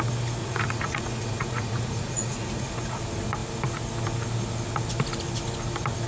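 Hummingbirds chipping around a feeder: short, sharp squeaky chips scattered irregularly, the loudest about three and a half seconds in.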